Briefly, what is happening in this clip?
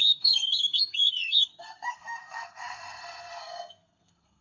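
Oriental magpie-robin (kacer) singing.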